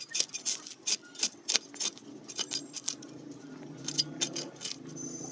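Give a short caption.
A whole fish being scaled against the blade of a boti, a curved knife set upright on a wooden base: quick runs of sharp scraping clicks as the scales are rasped off, several strokes at a time with short pauses between.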